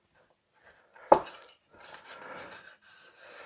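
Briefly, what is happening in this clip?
Soft rubbing and handling noises as a carpet piece is folded over and pressed into the floor of a plastic scale-model car.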